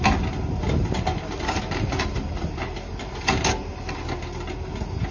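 JCB tracked excavator's diesel engine running steadily as it digs, with repeated sharp metallic clanks and knocks from the bucket and boom at work, a close pair of them past the middle.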